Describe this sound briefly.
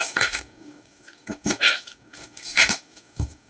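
Plastic squeeze bottle of sauce being squeezed and squirted into a pair of trainers.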